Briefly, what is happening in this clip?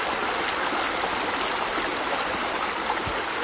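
Steady rush of running, splashing water.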